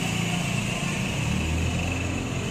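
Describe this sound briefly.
Steady mechanical drone of a spray booth's air-handling fans running during a bake cycle.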